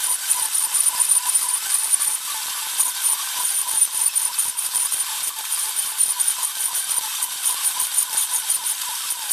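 A small hand blade shaving a thin strip of wood down into a dowel, a quick run of short scraping strokes, several a second. A thin high whine comes and goes behind it.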